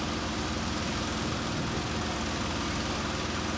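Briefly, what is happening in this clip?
Heavy brush truck's engine idling steadily.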